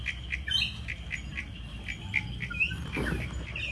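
A small bird chirping rapidly and repeatedly, short high chirps several times a second, over a low steady rumble.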